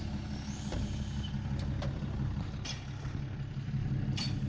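Cummins diesel engine of a Ram 2500 pickup idling steadily, with a few short knocks and clicks over it.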